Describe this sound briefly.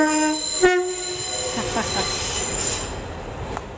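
A train running past close by, its wheels squealing on the rails.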